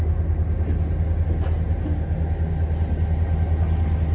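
TasRail diesel-electric locomotives running light engine, coupled with no wagons, passing at close range, the TR-class unit nearest. Their diesel engines run with a steady low drone that pulses evenly in loudness.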